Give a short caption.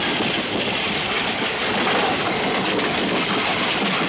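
Train running along the track: a steady loud rush and rumble of wheels on rail and passing air.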